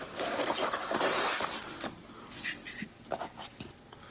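Cardboard box flaps folded shut and rubbed under the hands: a sharp click, then scratchy scraping. About two seconds in this gives way to a few light clicks and taps as small resin model parts are handled.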